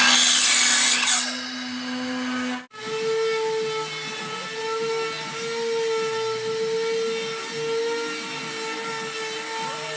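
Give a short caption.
A combination woodworking machine's motor hums steadily while a wooden board is fed across it.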